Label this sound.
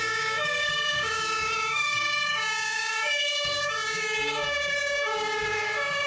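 fire engine siren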